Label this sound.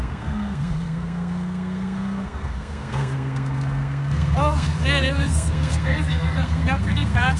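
car engine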